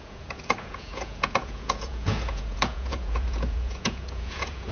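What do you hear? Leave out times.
Irregular small clicks and taps of a 15 amp circuit breaker and its wiring being handled and fitted onto a bus bar.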